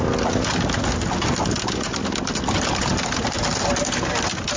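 Horse's hooves clip-clopping on the road as it pulls a hundred-year-old buggy, with the buggy's wheels and frame rattling over the surface in a run of irregular knocks.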